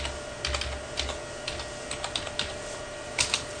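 Computer keyboard being typed on: a scattered run of faint, irregular key clicks, as a password is entered at a sign-in screen.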